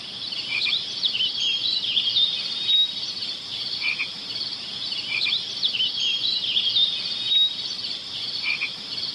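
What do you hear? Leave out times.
Chorus of small frogs calling: dense high-pitched chirping and trilling with short regular calls beneath.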